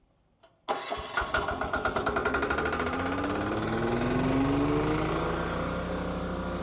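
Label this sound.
diesel engine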